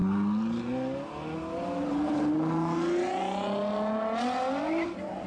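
High-performance car engine accelerating hard, its revs climbing in two long rising pulls through the gears, then dropping off sharply near the end.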